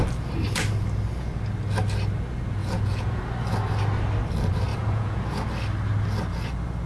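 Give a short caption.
Knife scoring a raw sucker fillet on a wooden cutting board.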